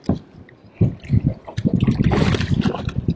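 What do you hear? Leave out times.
Hooked smallmouth bass splashing at the surface beside the boat, with scattered knocks and thumps.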